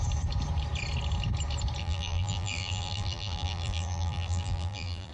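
Outdoor rural ambience: birds chirping faintly and intermittently over a steady low rumble on the microphone.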